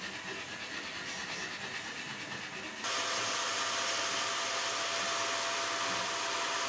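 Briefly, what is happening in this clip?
Bandsaw running and cutting a viola neck-and-scroll blank out of a figured maple block, a steady whine over the machine noise.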